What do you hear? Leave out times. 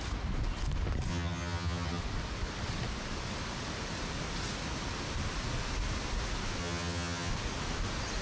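Steady outdoor hiss of wind and leaves.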